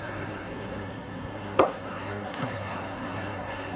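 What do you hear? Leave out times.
Wooden rolling pin working dough on a floured marble slab over a steady low hum.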